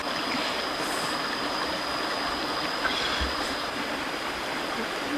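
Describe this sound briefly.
Stream water flowing steadily over rocks.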